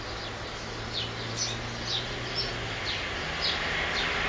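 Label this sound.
birds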